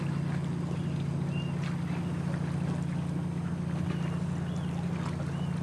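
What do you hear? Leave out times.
A steady low motor hum, with faint splashes from kayak paddles and a few short, high chirps scattered through.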